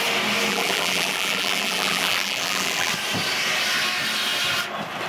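Large circular sawmill blade cutting through a log, a loud, steady sawing noise that stops about four and a half seconds in as the cut ends.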